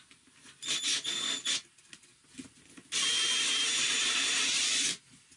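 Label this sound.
drill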